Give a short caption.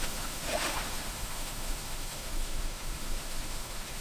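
Water pouring and trickling steadily in a bass boat's livewell as a largemouth bass is lifted out of it.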